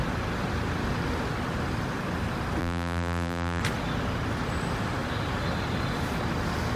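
Steady low rumble of road-vehicle engines and traffic, with a brief sharp click about three and a half seconds in.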